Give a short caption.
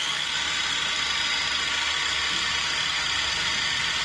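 Handheld circular saw ripping through a sheet of 1-inch plywood.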